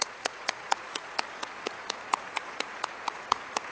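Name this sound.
applause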